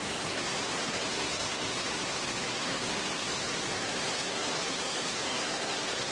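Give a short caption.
Shiraito Falls: a steady, loud rush of falling water pouring into its pool, even and unbroken throughout.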